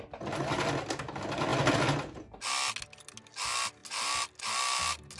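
Domestic electric sewing machine stitching a seam through fabric, first in one steady run of about two seconds, then in about five short bursts with pauses between.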